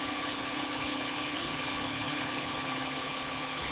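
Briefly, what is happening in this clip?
Ender 3 Pro 3D printer's stepper motors humming steadily as the print head runs long infill lines.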